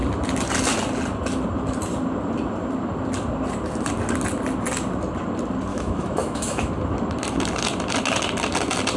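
Seasoning sachets from a Maggi Pedas Giler instant-noodle pack being handled and torn open: scattered crinkles and rustles, then a dense run of rapid crackling near the end as a sachet is torn and squeezed.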